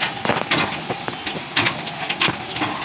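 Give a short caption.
Irregular clicks and knocks of a wall-mounted electrical switch enclosure's door being pushed shut and its latch worked by hand.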